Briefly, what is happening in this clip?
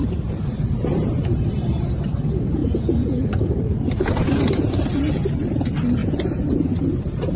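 A loft full of racing pigeons cooing, many birds at once in a continuous low murmur.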